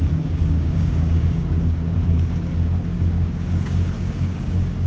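Sailing yacht's inboard diesel engine running steadily, a constant low drone, with wind and water noise over it.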